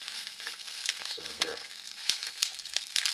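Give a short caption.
Plastic bubble wrap crinkling and rustling as vacuum tubes are handled and unwrapped.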